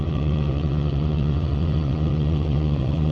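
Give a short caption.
Robinson R44 helicopter's six-cylinder piston engine and rotors running steadily under power as it lifts off and climbs, heard from inside the cabin as a loud, unbroken drone.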